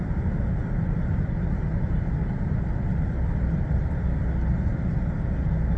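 Steady low background hum and hiss with no distinct event: room noise.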